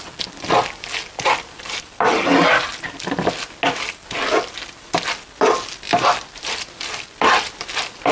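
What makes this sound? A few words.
stirring spatula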